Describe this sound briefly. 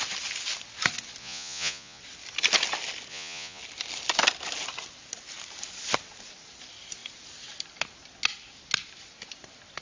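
Plastic soft-drink bottle crinkling and clicking as it is handled and fitted onto a bamboo stick frame.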